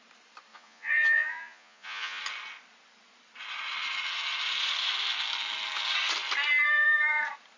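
Tabby cat yowling in a confrontation: a short sharp cry about half a second in, a brief raspy cry, then a long raspy yowl of about four seconds that ends in a clearer wail.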